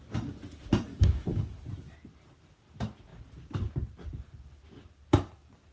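Scattered thuds and knocks of a ball game in a small room: a ball being thrown, caught and bouncing, and feet on the floor. A sharp knock a little after five seconds is the loudest.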